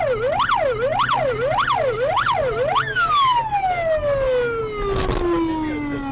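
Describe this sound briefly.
Police car siren in a fast yelp.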